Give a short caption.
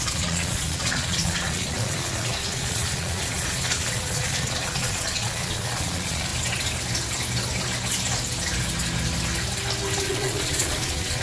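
Water running and splashing steadily into a backyard koi pond, heard as a continuous splashy hiss.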